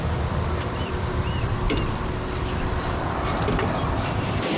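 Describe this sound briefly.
Hand tools clicking and clinking now and then on engine parts, over a steady low rumble.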